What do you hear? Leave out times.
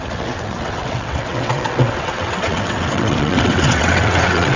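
Model railway train running past.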